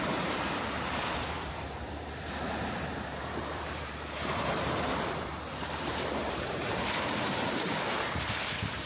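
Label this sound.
ocean waves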